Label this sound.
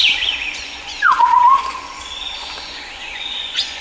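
partridge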